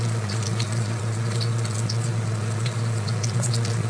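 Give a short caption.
Battered pork pieces shallow-frying in hot oil in a stainless steel pan: steady sizzling with scattered crackles, over a steady low hum.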